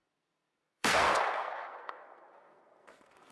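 A shotgun fired once, a sharp report that rolls away over about a second and a half. Near the end come footsteps crunching in snow.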